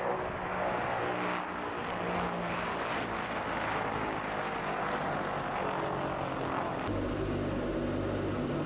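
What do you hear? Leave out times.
Tu-142's four Kuznetsov NK-12 turboprop engines with contra-rotating propellers, running with a steady, low, multi-toned drone. The sound changes abruptly several times as the shots change.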